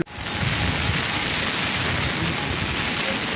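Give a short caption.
Steady rain falling.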